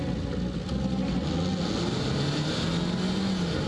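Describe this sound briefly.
Peugeot 206 driving along a road, heard from a camera taped to its front bumper: a steady rush of tyre and wind noise over the engine. The engine note rises and falls a few times as the speed changes.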